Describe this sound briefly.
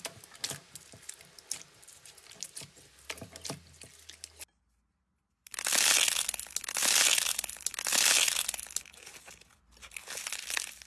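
Slime being poked, pressed and squeezed by hand.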